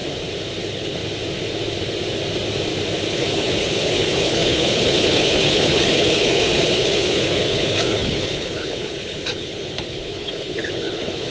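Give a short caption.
Airflow rushing past a Swift rigid-wing hang glider in flight, swelling and fading as speed builds and bleeds off through wingovers.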